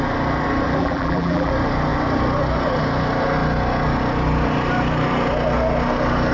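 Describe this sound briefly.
Steady low engine hum from the passing float, running evenly with no sudden sounds.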